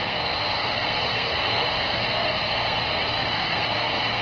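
Voyager CB radio receiver hissing with steady static on an idle channel, the squelch open between transmissions, with a low hum under the hiss.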